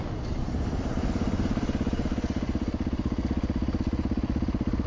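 Dirt bike engine running at steady cruising throttle, its firing pulses an even, fast rhythm, heard from the rider's own bike.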